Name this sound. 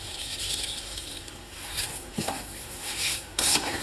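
pouring sugar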